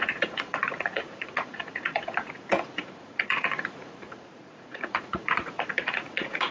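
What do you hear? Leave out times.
Typing on a computer keyboard.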